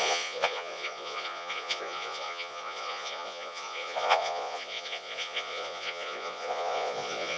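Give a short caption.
Underwater sound on a reef dive: a steady watery rush with many scattered sharp clicks.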